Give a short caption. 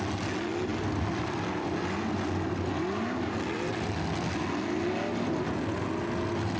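Several full-size demolition derby cars' engines running together, revving up and down as the cars accelerate and back off.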